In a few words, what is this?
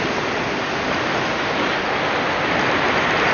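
surf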